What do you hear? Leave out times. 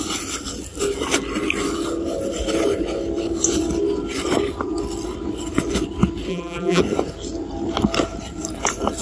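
A macaque biting and chewing a firm green fruit: soft crunches and scattered sharp clicks.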